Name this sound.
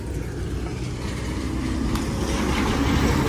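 engine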